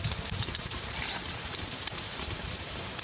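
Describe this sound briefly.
Beaten eggs hitting hot oil in a steel wok.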